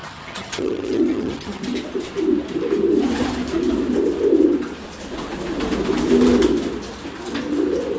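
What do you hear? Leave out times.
Domestic pigeons cooing, a near-continuous string of low, rolling coos, with a few brief rustling or scuffling noises in between.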